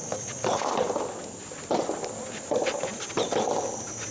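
Soft tennis play: sharp hits of the rubber ball and players' shoes scuffing and sliding on a sand-filled artificial-grass court, in short bursts about every second, over a steady high-pitched drone.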